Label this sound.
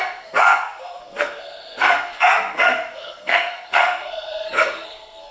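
dog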